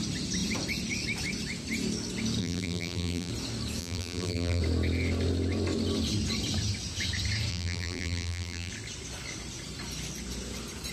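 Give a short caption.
Birds chirping and insects trilling steadily in the background.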